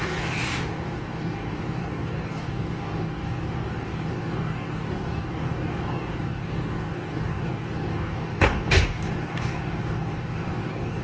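Bucket truck's engine running steadily at idle. A brighter hissing noise over it cuts off just over half a second in, and two sharp knocks come close together about eight and a half seconds in.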